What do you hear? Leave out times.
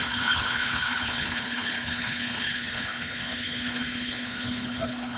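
A steady mechanical hum with a constant low drone, over faint voices.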